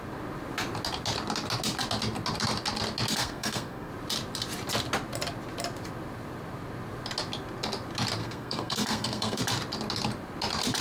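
Typing on a computer keyboard: quick runs of key clicks broken by short pauses, stopping near the end.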